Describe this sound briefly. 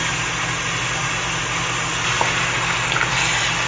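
Garlic, onion and ground beef sizzling in oil in a metal pot while being stirred, with scattered clicks of a wooden spatula against the pot and a steady low hum underneath.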